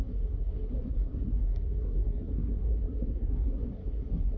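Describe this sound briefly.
Car driving along a paved road: steady low rumble of tyre and engine noise, with a faint steady hum over it.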